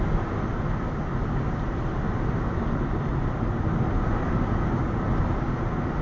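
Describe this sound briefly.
Car cruising at about 59 mph, heard from inside the cabin: steady, even road and engine noise, deepest in the low range, with no changes or separate sounds.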